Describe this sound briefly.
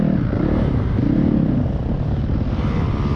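Dirt bike engine running under way, its revs rising and falling constantly as the throttle opens and closes on a rough track.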